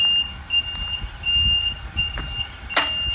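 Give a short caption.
Skyjack 3219 electric scissor lift lowering its platform, its descent alarm beeping steadily over a low rumble.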